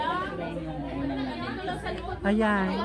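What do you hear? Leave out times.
Chatter: several people talking over one another, none of it clearly made out.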